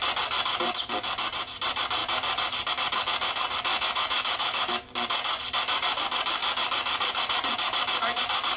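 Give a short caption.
Spirit box sweeping through radio stations: a steady hiss of static chopped into rapid, even pulses.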